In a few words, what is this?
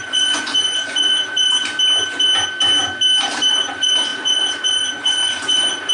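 cure station alarm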